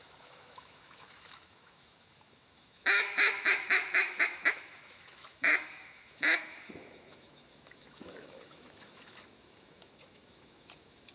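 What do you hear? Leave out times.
A mallard duck call blown in two quick series of about eight descending quacks, with a couple of single quacks between them.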